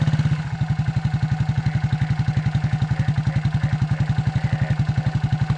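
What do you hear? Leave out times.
Engine of a Kawasaki Mule utility vehicle running at low speed while it creeps along, a steady rapid pulsing with a strong low hum.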